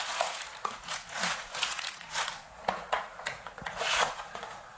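Plastic bags and cardboard packaging being handled: irregular rustling, crinkling and scraping, with a louder cardboard scrape about four seconds in.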